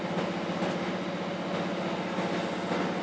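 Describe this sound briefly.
Class 156 Sprinter diesel multiple unit heard from inside a carriage as it pulls away and gathers speed: the underfloor diesel engine runs with a steady drone under load.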